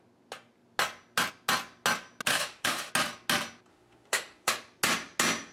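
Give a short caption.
Claw hammer peening copper-wire rivets into a phosphor-bronze breastplate, backed by a sledgehammer head used as an anvil.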